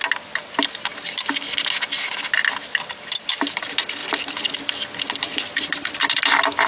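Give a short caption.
A steel trowel scraping and smoothing wet sand-cement deck mud into a sloped shower pre-slope.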